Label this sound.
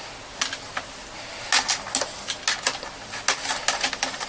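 charger cable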